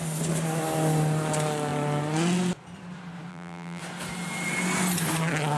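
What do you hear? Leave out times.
Rally cars passing at speed in back-to-back clips: turbocharged four-cylinder Citroën C4 WRC engines climb in pitch and swell as a car slides past.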